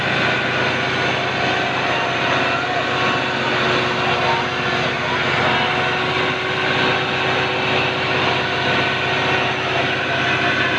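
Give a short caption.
Diesel engines of a Massey Ferguson 375 and a Fiat tractor running hard at high, steady revs, straining together under the heavy pull of a stuck, loaded trolley.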